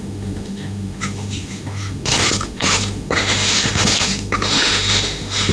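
A spoon scraping and stirring crumbly chalk paste in a glass bowl, a dense crunchy rasping that starts about two seconds in and lasts about two and a half seconds, after faint chewing clicks.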